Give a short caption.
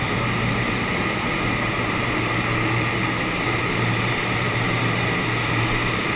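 Paint spray gun spraying: a steady rush of compressed air that does not break off, with a steady low hum underneath.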